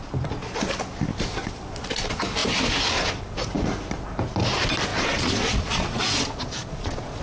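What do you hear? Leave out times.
Unpacking noises.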